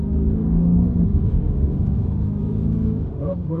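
Car engine and road noise heard inside the cabin while driving: a steady engine hum over a low rumble, a little stronger in the first second. A man's voice starts near the end.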